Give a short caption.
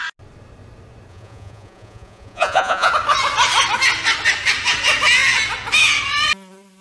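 A sheep gives a short, deep bleat.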